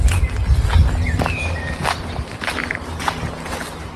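Unhurried footsteps on a dirt and gravel towpath, a step about every half second, with a low rumble in the first second or so.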